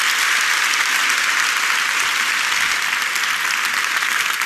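A large audience applauding: dense, steady clapping that holds even throughout and drops away right at the end.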